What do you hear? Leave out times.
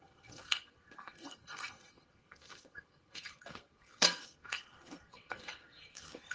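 Close-up eating sounds: wet chewing and mouth smacks, with fingers mixing rice and hilsa fish curry on a steel plate, in many short irregular clicks.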